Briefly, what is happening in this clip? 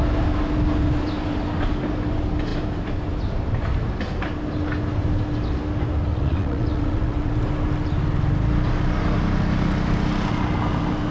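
Road traffic noise with a steady low rumble and hum.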